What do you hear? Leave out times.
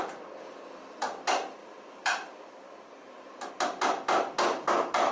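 Hammer driving cable staples into wooden framing to hold electrical cable. A few light, scattered taps.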